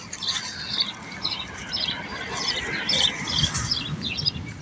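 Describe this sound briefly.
Birds chirping in quick, repeated short high notes, with a few soft low thumps underneath.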